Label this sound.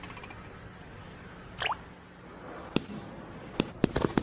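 taps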